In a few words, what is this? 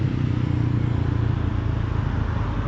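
engine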